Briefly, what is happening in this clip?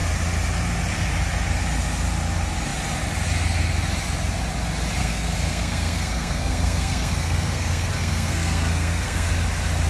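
Pressure washer running continuously: a steady low engine rumble with an even hiss of water spray over it.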